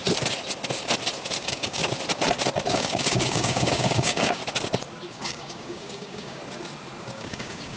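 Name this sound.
sushi mat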